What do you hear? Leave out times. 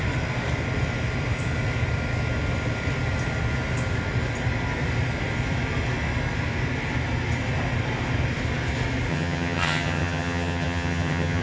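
Steady low hum of supermarket cooling and ventilation equipment, with a faint high steady tone over it and a couple of light clicks.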